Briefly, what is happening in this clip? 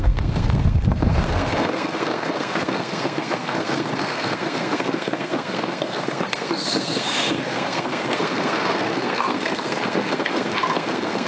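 Heavy rain falling steadily, an even hiss throughout.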